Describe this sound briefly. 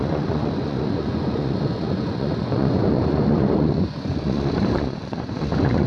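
Boat engine running steadily while the boat is underway, mixed with wind noise on the microphone.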